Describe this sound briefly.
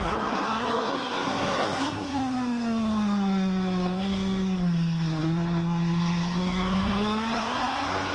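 Alfa Romeo Alfetta GTV race car's modified 3.0-litre V6 running hard on track, its note rising under acceleration and falling as it slows for corners. It comes in several short takes that break off abruptly.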